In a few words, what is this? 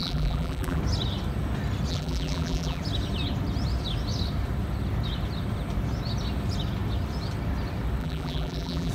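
bird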